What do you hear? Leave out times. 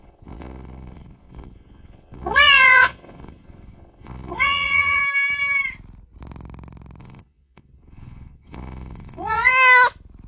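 A kitten meowing repeatedly: about a dozen short, high-pitched calls at irregular gaps, the plaintive crying of a young kitten calling for its mother or owner.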